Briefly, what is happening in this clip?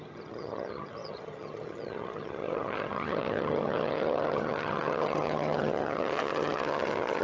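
North American SNJ-3 Texan's Pratt & Whitney R-1340 Wasp nine-cylinder radial engine and propeller running during aerobatics.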